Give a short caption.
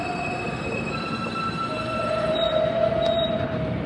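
R160A subway train rolling into the station and slowing to a stop: a steady rumble of steel wheels on rail, with high squealing tones that shift in pitch.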